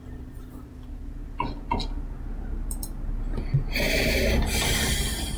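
Mostly near silence, broken by a few soft computer-mouse clicks about one and a half and two and a half seconds in. Near the end comes a breathy rush of noise for about a second and a half.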